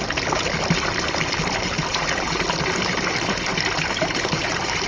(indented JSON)
{
  "title": "Mosebacke Torg, The Foutain 2m",
  "date": "2011-07-17 14:17:00",
  "description": "The Fountain 2m at Mosebacke Torg for World Listening Day 2011.",
  "latitude": "59.32",
  "longitude": "18.07",
  "timezone": "Europe/Stockholm"
}